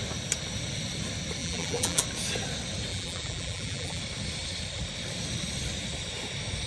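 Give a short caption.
Campy Gear 2-in-1 portable propane heater burning with a steady hiss.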